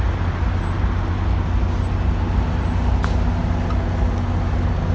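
Road traffic: the steady low rumble of car and truck engines moving slowly past, with one brief click about three seconds in.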